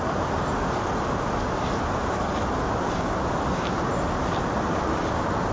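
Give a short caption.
Steady low rushing outdoor ambience, with a handful of faint, high bird chirps scattered through it.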